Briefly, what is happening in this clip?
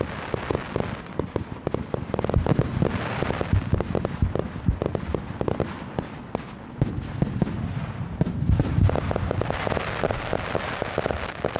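Fireworks display: a near-continuous barrage of bangs and crackle from bursting shells.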